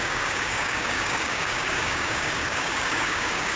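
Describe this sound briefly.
Shallow rocky mountain river flowing over stones, a steady, even babble and rush of water.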